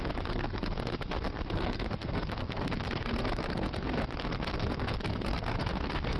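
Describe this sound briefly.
Cessna 152's four-cylinder Lycoming engine and propeller running steadily and loud.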